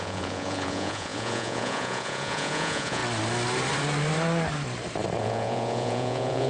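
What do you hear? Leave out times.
Ford Sierra RS Cosworth's turbocharged 2.0-litre four-cylinder engine revving hard at competition pace, its pitch climbing and dropping over and over with each gear change and lift.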